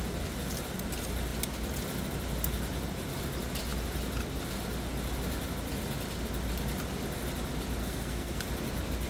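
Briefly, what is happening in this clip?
Steady low outdoor rumble with a few faint light clicks as wiring and a contactor are handled in an electrical control panel.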